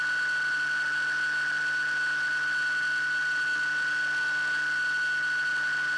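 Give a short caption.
Electric motor and propeller of an FPV model aircraft, picked up by its onboard camera: a steady high whine that holds one pitch at constant throttle, over an even rushing noise.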